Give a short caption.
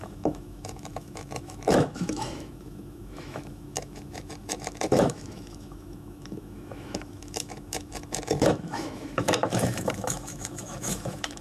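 Screwdriver hacking and picking old copper winding wire off the ignition source coils of a Honda CB250N stator: irregular scraping, scratching and clicking of metal on metal, with a few louder sharp knocks. The coils are being stripped for rewinding because the 40-year-old wire is failing.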